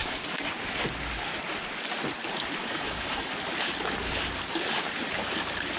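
Small waves lapping against a fishing boat's hull on choppy water, with one sharp click a little over half a second in.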